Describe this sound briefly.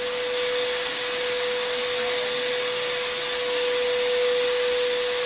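An electric motor running steadily.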